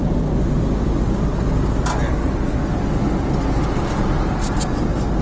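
Steady low rumble inside a car's cabin as the car moves slowly through a car wash, with one light click about one and a half seconds in and a few short hisses near the end.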